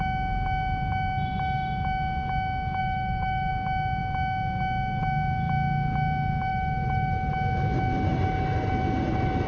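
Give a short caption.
Railway level-crossing warning siren sounding one steady, unbroken high tone over road-traffic rumble.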